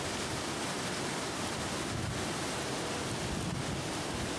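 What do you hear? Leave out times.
Strong wind blowing in gusts, swelling and easing, with low rumbling buffets on the microphone.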